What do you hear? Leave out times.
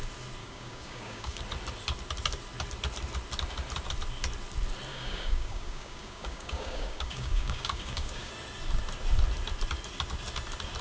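Typing on a computer keyboard: a steady patter of key clicks.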